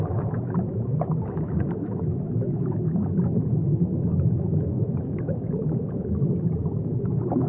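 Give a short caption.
Aquarium water bubbling and gurgling steadily, with a constant low wash dotted with many small bubble pops.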